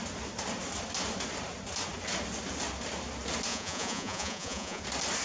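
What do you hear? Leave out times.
Puppy eating wet rice from a plastic dish.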